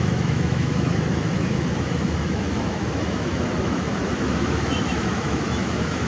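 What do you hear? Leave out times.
Caterpillar 320D L long-reach excavator's six-cylinder diesel engine running steadily under working load as the machine digs and swings, its low note shifting a little from time to time.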